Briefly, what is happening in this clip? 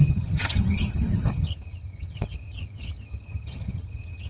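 Small birds chirping in quick short calls over a steady high insect note.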